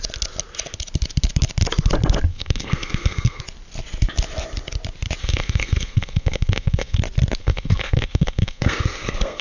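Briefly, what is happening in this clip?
Cupped mouth sounds made into a black cone held over the microphone: rapid lip and tongue clicks and pops.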